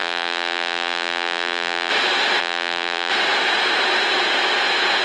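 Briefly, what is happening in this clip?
Steady, even hiss with a faint high tone in it, unchanging throughout.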